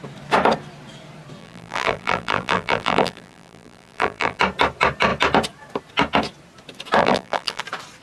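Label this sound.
carving gouge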